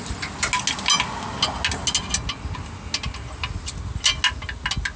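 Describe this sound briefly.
Irregular metallic clinks and taps, some ringing briefly, as a socket and extension are worked into the bellhousing opening onto a flexplate bolt.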